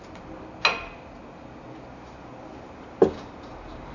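Two sharp metallic clicks about two and a half seconds apart, each with a short ring: a brake pad's steel backing plate being seated into the clips of the caliper mounting bracket.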